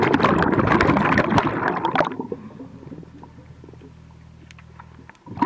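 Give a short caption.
A diver breathing underwater through a hookah-fed regulator.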